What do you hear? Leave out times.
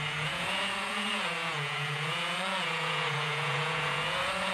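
DJI FPV quadcopter's brushless motors and propellers buzzing in flight, the pitch rising and falling as the throttle changes.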